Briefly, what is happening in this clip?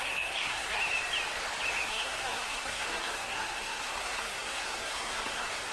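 Shallow stony river flowing: a steady rush of running water.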